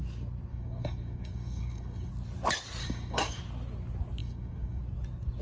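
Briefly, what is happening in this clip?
Golf club striking a ball on a full swing.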